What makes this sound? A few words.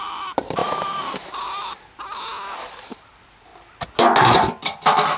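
poultry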